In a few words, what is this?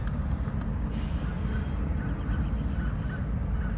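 freight train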